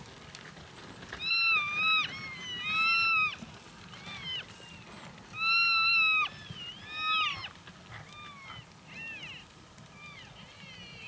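Elk herd calling during the rut: many overlapping high-pitched mews and chirps. The loudest calls are short and wavering, in a cluster about two to three seconds in and again around six seconds, with quicker chirps trailing off after that.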